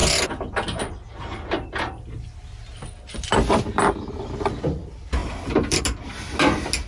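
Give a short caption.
Ratchet socket wrench clicking in short irregular runs as it unscrews the transit bolts from the back of a washing machine.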